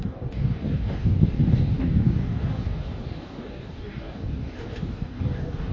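Field-recorded outdoor ambience dominated by wind rumbling on the microphone, with faint voices and a few light clicks.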